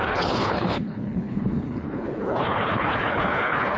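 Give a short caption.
Water splashing and the rush of small breaking waves close against a surfboard-mounted action camera, with wind buffeting the microphone.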